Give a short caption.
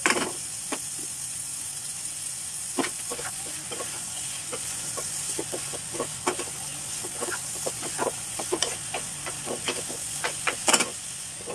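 Wooden spatula stirring diced pumpkin and peas in a nonstick frying pan: irregular scrapes and taps against the pan over a faint steady hiss and low hum.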